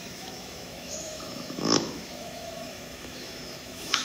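A quiet pause: faint room tone, with one brief sound about two seconds in.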